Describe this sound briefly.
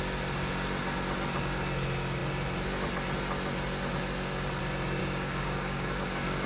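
A boat's engine running steadily at idle, a low, even drone that neither rises nor falls.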